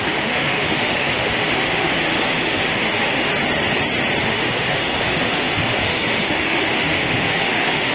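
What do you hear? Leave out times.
Loaded BOXNHL open coal wagons of a freight train rolling past close by: a steady, unbroken rush of wheels on rail.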